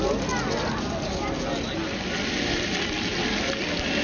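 People talking in the background, then from about halfway in the steady splashing of water falling from a tiered fountain comes in and carries on.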